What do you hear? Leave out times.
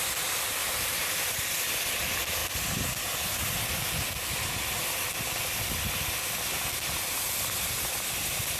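Steady hissing and sizzling as beef stock is poured from a carton into a hot Dutch oven of seared meat and vegetables.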